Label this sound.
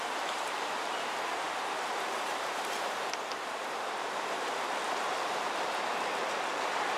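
road traffic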